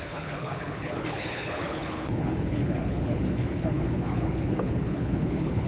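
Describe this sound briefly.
Several people talking at a distance.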